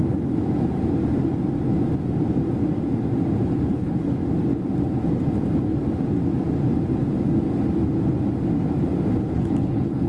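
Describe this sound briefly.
Airliner cabin noise on approach: a steady, deep drone of engines and rushing air heard from inside the cabin at a window seat, with a faint even hum on top.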